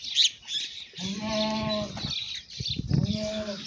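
Cattle mooing twice: a drawn-out moo of about a second, then a shorter one near the end, over short high chirps.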